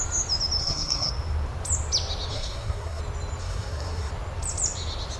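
Forest ambience: small songbirds chirping in short, high phrases a few times, over a low steady rumble.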